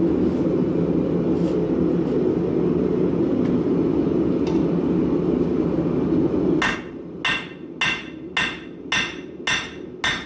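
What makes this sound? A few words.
hammer and anvil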